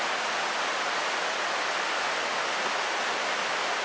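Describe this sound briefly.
Steady rain falling, an even hiss without break.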